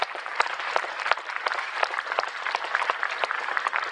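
Audience applauding: a crowd of people clapping their hands in a large hall, dense and sustained, easing off near the end.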